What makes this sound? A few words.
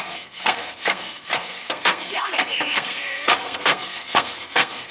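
grill grate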